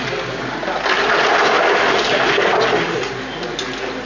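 Casino chips being handled by a roulette dealer: a sliding, rustling clatter that swells about a second in and fades out by three seconds, with a few light clicks near the end.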